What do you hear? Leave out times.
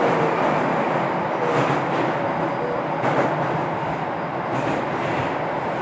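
Keio 7000-series electric train, motor car DeHa 7271, running steadily along the line: an even rumble of wheels on rail and car noise, with light clickety-clack and a faint steady tone from the running gear.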